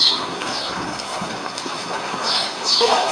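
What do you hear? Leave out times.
A paint horse's hooves striking soft arena dirt as it moves under a rider, faint and muffled. Over it, birds chirp in short, high, falling chirps that come in little runs of two or three.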